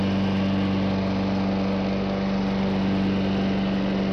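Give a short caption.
A 1995 John Deere 14SE walk-behind lawn mower's engine runs steadily on a strong low note.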